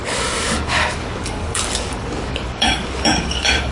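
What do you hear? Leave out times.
Close-miked eating of noodles: a fork and spoon clink and scrape on a ceramic plate at irregular moments, with mouth sounds of chewing in between.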